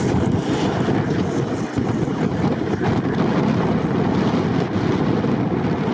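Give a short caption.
A 4x4 SUV's engine working hard under throttle as it ploughs through deep snow, rising in pitch early on, under heavy wind noise on the microphone.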